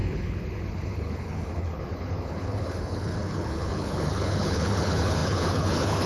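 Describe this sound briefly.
Large diesel farm tractors driving past one after another, with some cars among them, on a wet road. The engines hum steadily under a constant hiss of tyres, and the pitch falls as each vehicle goes by.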